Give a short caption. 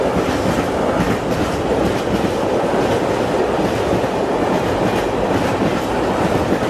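Long freight train of tank wagons rolling past at close range.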